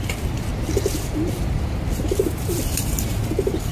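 A pigeon or dove cooing in three short, low phrases over a low steady rumble.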